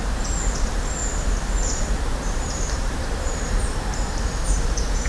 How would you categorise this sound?
Soundscapes > Nature